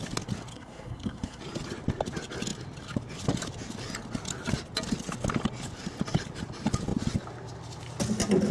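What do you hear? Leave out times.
Metal engine parts being handled and fitted: irregular clicks, knocks and rubbing as a crankshaft is set into the cylinder block of a Briggs & Stratton 2 hp engine.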